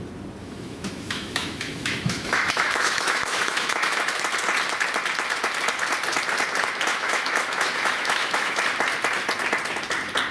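Audience applauding: a few scattered claps about half a second in, quickly building to steady applause that thins out near the end.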